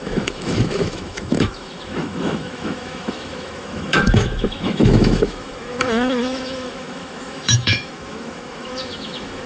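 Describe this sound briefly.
Honey bees buzzing steadily around an open hive, from a colony that is getting a little jumpy.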